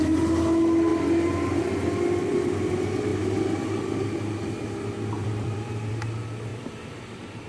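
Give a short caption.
Meitetsu 6800 series electric train pulling out and accelerating past.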